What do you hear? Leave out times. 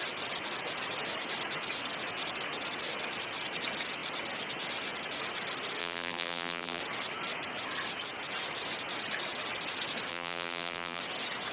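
Heavy rain falling steadily on a corrugated roof, with runoff gushing off the eave in a continuous pour.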